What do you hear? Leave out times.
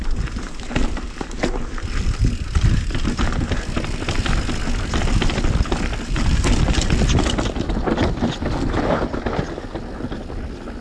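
Mountain bike riding fast down a dirt downhill trail, heard from a camera on the rider: tyres rolling and skidding over dirt and roots, with the bike rattling over bumps.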